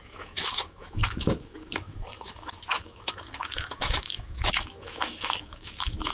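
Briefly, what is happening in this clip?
Close-miked chewing of soft steamed momos: wet mouth smacks and small clicks.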